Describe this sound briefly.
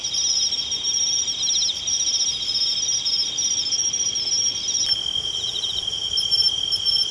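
A chorus of crickets, several high-pitched trills running together without pause.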